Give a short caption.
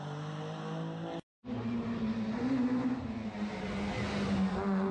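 Historic rally cars driven flat out on a closed stage, engines revving hard and climbing through the gears as they pass, in several short clips cut one after another.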